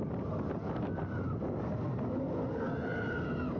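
Steady low rumble of wind on the microphone, with a couple of brief, faint pitched calls above it about one and three seconds in.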